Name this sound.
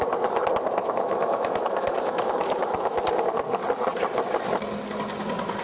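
skateboard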